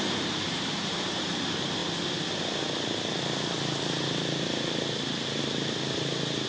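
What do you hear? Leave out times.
An engine droning.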